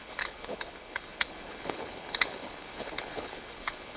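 Irregular light metallic clicks and ticks as a stainless steel kayak track screw and its adapter are handled and turned by hand through a PVC pipe arm.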